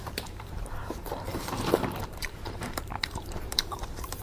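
A person chewing a mouthful of food close to a clip-on microphone, a string of small irregular mouth clicks and crunches.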